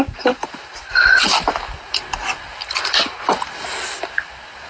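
A woman's quiet, breathy laughter in short, broken bursts, with a few small clicks between them.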